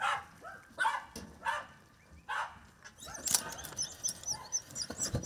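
Podenco hounds barking and yelping on the hunt: several separate barks in the first half, then softer.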